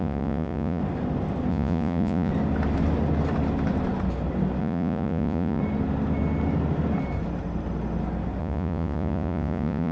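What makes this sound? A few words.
bus engine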